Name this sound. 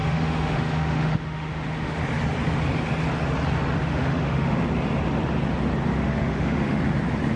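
jet engine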